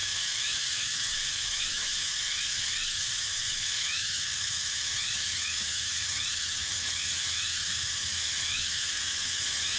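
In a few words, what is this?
cicadas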